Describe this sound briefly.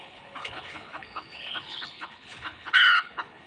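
Chickens clucking on and off.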